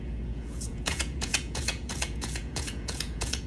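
A tarot deck being shuffled by hand: a quick run of crisp card clicks, about five a second, starting about half a second in and stopping just before the end. Under it runs a steady low hum from a washer and dryer, which are so loud.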